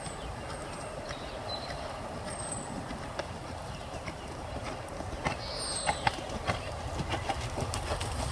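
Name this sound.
horse hooves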